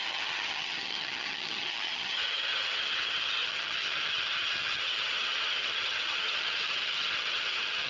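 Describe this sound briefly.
Angle grinder with a thin abrasive cut-off disc running and cutting into an aluminium block held in a vise: a loud, steady grinding whine.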